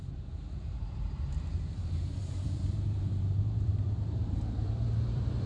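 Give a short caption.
Car engine and tyre noise heard inside the cabin of a moving car.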